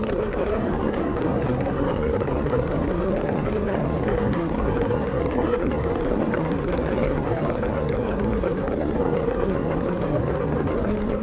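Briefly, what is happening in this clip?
Kolb Mark III ultralight's engine running steadily in cruise flight, mixed with heavy wind rush over the microphone.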